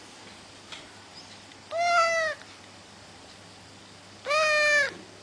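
A drowsy grey male cat, lying down, meows twice: two short meows about two and a half seconds apart, each bending slightly up and then down in pitch.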